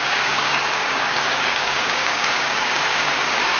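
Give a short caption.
Marinated chicken breast fillets sizzling in oil in a nonstick frying pan, a steady dense hiss.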